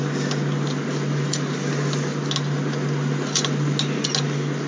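A fan hums steadily in the background while hand tools make a few scattered sharp metal clicks and taps, working the intake fasteners on a Honda B20 engine.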